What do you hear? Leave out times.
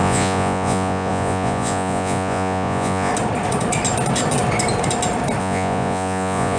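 Inside a Scania K320UB city bus on the move: steady engine and road noise, with frequent light rattles and clinks throughout.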